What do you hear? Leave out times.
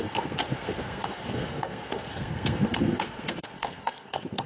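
Wooden pestle pounding chili paste in a wooden mortar.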